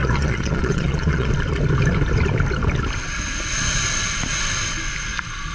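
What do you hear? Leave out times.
A scuba diver breathing through a regulator, heard underwater.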